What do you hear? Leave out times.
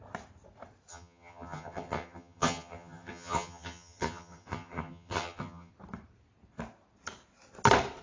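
Plastic-handled scissors snipping plastic ties on toy packaging, with cardboard and plastic being handled: a run of irregular clicks and crackles.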